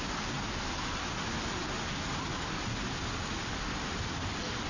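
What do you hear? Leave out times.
Steady wash of noise in an indoor swimming pool hall, with swimmers splashing in the lanes and no single splash standing out.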